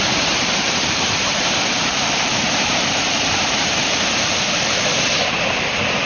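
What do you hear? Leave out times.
Small waterfall cascading down a rock face into a shallow pool: a steady rush of falling water.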